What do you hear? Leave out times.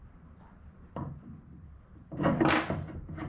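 Metal clutch clinking and scraping against the engine's output shaft as it is worked onto it by hand.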